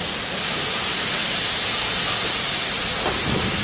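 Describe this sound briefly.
Steam locomotive hissing steam while passenger coaches roll slowly past on the rails.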